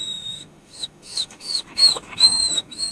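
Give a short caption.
Dog whining in a car.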